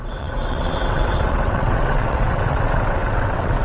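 Yamaha sports motorcycle's engine running low and steady, with the traffic of a jammed street around it.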